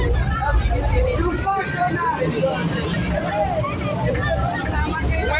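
Low rumble of a moving bus's engine and road noise from inside the cabin, swelling and easing, with passengers chattering over it.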